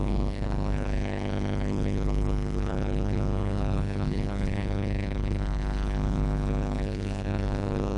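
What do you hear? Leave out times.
Six Sundown SA-12 subwoofers driven by a Sundown NS-1 amplifier playing a loud, steady low bass test tone on one held pitch, with a dense stack of overtones above it.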